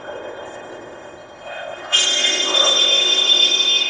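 Basketball scoreboard buzzer sounding one steady, shrill tone for about two seconds, starting about halfway through, signalling the end of a timeout.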